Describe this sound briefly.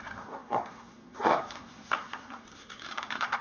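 Hands handling a proof coin's presentation box, paper certificate and plastic capsule.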